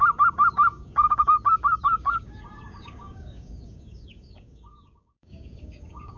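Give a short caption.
Zebra dove (perkutut) singing.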